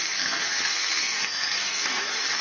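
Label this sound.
angle grinder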